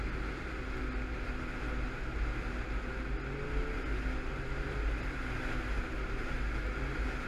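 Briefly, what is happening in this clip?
Yamaha snowmobile engine running at a steady cruise along a trail.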